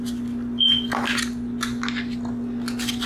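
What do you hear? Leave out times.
Handling of a disposable aluminium foil pan and lasagna sheets being laid into it: irregular short crinkles, rustles and clicks over a steady low hum.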